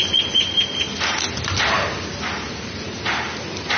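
Plastic basket wire rustling and rubbing as it is pulled through the weave, with a sharp click about one and a half seconds in. A fast run of high chirps, about eight a second, stops about a second in.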